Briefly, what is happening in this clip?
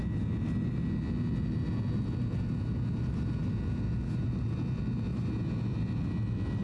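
Boeing 737-800 heard from inside the cabin during its takeoff run: the CFM56 jet engines and the rolling airframe make a steady, loud low rumble with a thin fan whine.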